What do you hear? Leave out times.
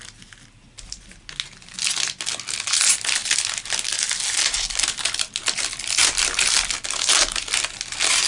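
Plastic wrappers of Panini Prizm basketball card multi-packs being crinkled and torn open by hand. The crinkling comes in three spells with quieter pauses between.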